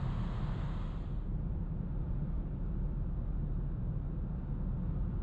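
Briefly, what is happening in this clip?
Steady low rumble and rushing noise of the large car ferry Ishikari, engines and deck ventilation, heard from its open upper deck as it leaves port.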